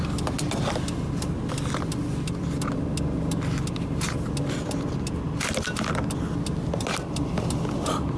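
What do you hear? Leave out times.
Car engine running, heard from inside the cabin as a steady low hum.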